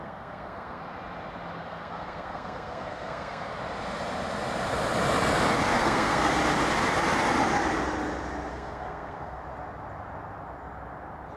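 Siemens Class 350 Desiro electric multiple unit passing at speed. The rush of wheels and air builds up, is loudest for a couple of seconds just past the middle as it goes by, then fades away.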